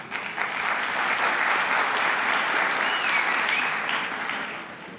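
Audience applauding, starting at once and fading out near the end.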